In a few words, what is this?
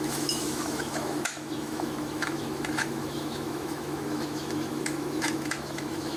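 airsoft gun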